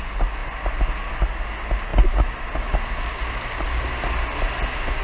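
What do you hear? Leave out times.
Off-road 4x4 driving across a rocky riverbed and through shallow water: a steady rumble of wind on the exposed camera and the vehicle, with water splashing under the wheels and many scattered knocks from gravel and the jolting suspension.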